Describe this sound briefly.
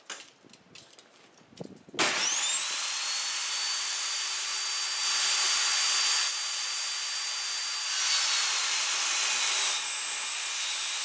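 A few light clicks and knocks.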